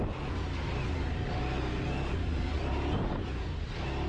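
KTM 790 Adventure R's parallel-twin engine running steadily as the bike is ridden along a dirt trail.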